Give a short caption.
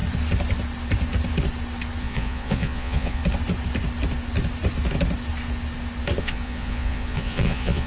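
Typing on a computer keyboard: irregular, scattered key clicks as an email address and password are entered, over a steady low hum.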